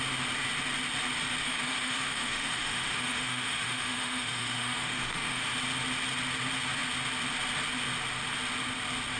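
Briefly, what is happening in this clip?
Honda CBF600SA's inline-four engine running on the move, its pitch rising and falling several times with the throttle, under heavy wind noise on the microphone that swells and fades.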